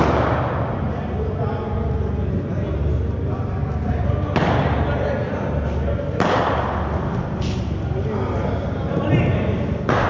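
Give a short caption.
Cricket balls knocking off bats, the artificial-turf pitch and the netting in indoor practice nets.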